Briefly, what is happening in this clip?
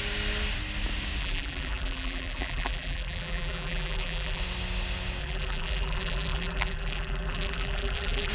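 2013 Yamaha FZ8's inline-four engine through an SC-Project carbon oval exhaust, pulling up through the gears while riding: the pitch climbs in each gear and drops at each of several upshifts. Heavy wind rumble on the microphone.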